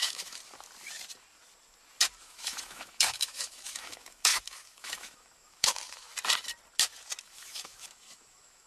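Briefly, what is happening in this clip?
Sharp, irregular knocks and cracks of a wooden stick striking and prodding loose, lumpy soil around a newly planted banana plant.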